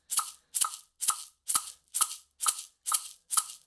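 A maraca shaken in steady quarter notes at about 132 beats per minute: a sharp, short rattle of the pellets on each stroke, a little over two strokes a second.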